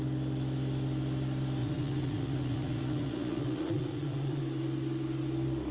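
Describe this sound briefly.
Greenworks 2000 psi electric pressure washer running steadily, its motor and pump humming while the surface cleaner hisses water onto a plastic microgreens tray.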